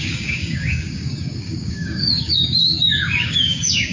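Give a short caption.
Several birds calling in the trees.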